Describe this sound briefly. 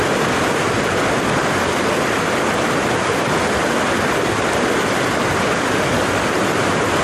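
Steady, even rush of falling and flowing water from Curly Creek Falls and the river below it.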